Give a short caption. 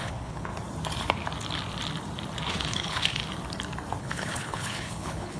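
Raw peanuts deep-frying in hot oil in a wok.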